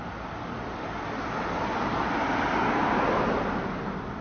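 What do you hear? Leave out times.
Road traffic: cars passing by one after another, each swelling and fading.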